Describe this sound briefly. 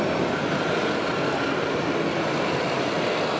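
Steady mechanical din of radio-controlled 1/16-scale construction models at work: an excavator digging and loading a dump truck among other running machines.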